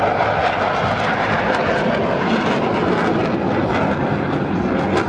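Jet noise from Black Knights F-16 fighters flying an aerobatic display overhead: a loud, steady rushing sound that eases slightly near the end.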